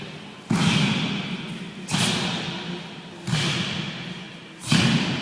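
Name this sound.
martial artists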